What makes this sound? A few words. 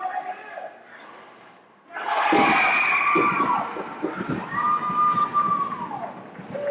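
crowd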